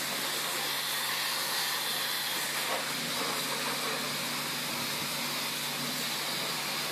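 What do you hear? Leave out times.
High-pressure car-wash lance spraying water onto a car: a loud, steady hiss with a steady low hum underneath.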